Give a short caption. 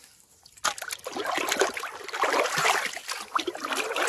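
Lake water splashing and sloshing in irregular surges, with quieter gaps between them, as something moves through the shallows.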